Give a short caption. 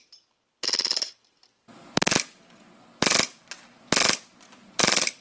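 KWA/KSC Glock 26C gas blowback airsoft pistol firing.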